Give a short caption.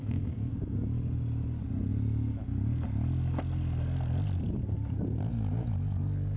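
BMW GS adventure motorcycle engine running at low revs, the note rising and falling with the throttle as it is ridden slowly off-road, with a few knocks.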